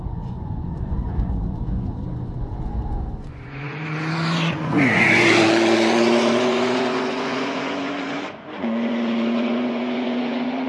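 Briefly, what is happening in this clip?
Porsche 997 Turbo's twin-turbo flat-six with a Cargraphic exhaust.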